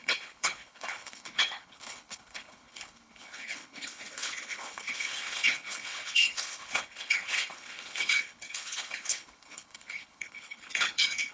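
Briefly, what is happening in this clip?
Cutlery and dishes clinking and tapping at irregular intervals, with light scraping in between.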